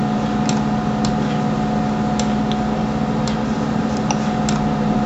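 About eight faint computer mouse clicks, irregularly spaced, over a steady low hum.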